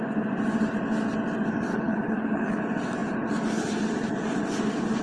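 A steady mechanical drone: a low hum with several steady tones above it over an even rushing noise, unchanging throughout.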